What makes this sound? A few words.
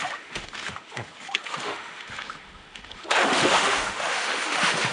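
water splashing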